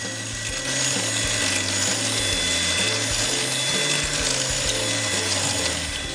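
Electric hand mixer running steadily with a high motor whine, its wire beaters whisking eggs and sugar in a glass bowl until the sugar dissolves.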